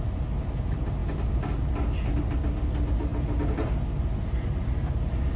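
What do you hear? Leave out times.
Steady low rumble of an idling minivan heard from inside the cabin.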